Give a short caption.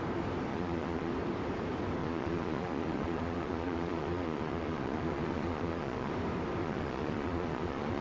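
Montréal Métro rubber-tyred train running steadily in a tunnel, heard from inside the car: a constant rumble with a steady hum underneath.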